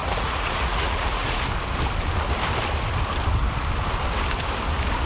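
Wind buffeting the microphone in a steady low rumble, over small waves washing and splashing against shoreline rocks.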